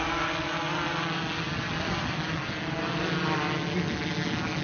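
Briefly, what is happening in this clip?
DJI Inspire 1 quadcopter's four motors and propellers starting up.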